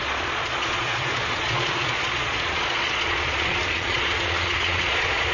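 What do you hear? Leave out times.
Model train of Roco SBB EW IV passenger coaches running on model track.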